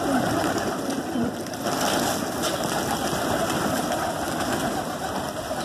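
A large flock of domestic pigeons feeding and cooing, with wings fluttering as birds land among them.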